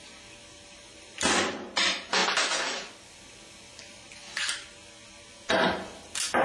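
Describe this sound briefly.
8mm blank pistol firing shotgun primers seated in homemade 8mm tube shells: sharp cap-like pops.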